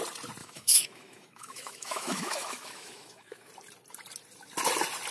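Water splashing and trickling inside a mosquito net held in shallow river water as hands scoop through it for trapped fish, with a sharp splash about half a second in and another splashy stretch near the end.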